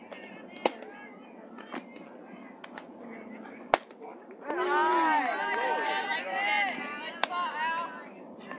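A single sharp crack of a softball bat striking the ball about three and a half seconds in, then several voices shouting and cheering together for about four seconds. Before the crack there is a murmur of voices with a few fainter claps or clicks.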